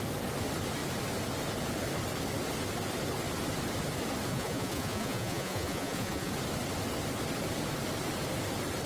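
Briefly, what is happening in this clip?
A waterfall and the small cascade at its foot pouring over rocks: a steady, even rush of falling water that does not change in level.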